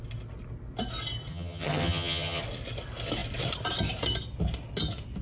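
Metal wire whisk clinking and scraping against a small stainless steel saucepan while stirring chunks of butter and chocolate chips, in irregular taps with a louder knock about one and a half seconds in.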